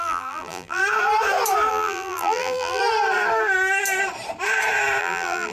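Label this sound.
baby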